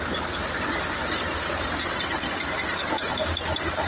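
Massey Ferguson 7250 tractor engine running steadily under load, driving a wheat thresher, with a continuous low drone.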